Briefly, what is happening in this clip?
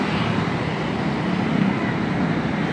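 City street traffic.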